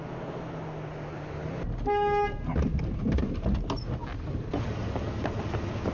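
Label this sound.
car horn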